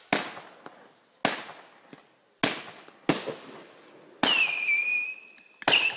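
Fireworks going off: a loud rushing burst as a shot of sparks fires upward, then a string of sharp bangs about a second apart. Near the end come two high whistling shots.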